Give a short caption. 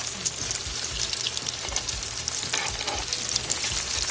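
Cornflake-coated avocado slices frying in shallow canola oil in a cast-iron skillet: a steady crackling sizzle as slice after slice is lowered into the hot oil.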